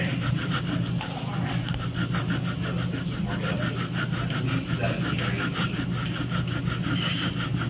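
A steady low hum, with faint voices in the background and a faint rapid crackle.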